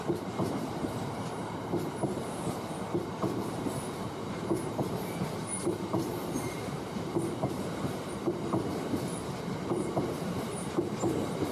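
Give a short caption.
Freight train of biomass hopper wagons rolling steadily past, wheels clattering over the rail joints in an even rhythm over a continuous rumble.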